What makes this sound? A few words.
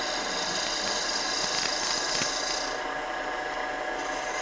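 wood lathe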